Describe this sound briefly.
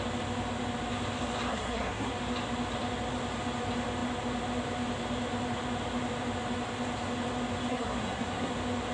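Steady mechanical hum inside a city bus standing in traffic, the bus's drivetrain and auxiliaries running at a constant pitch.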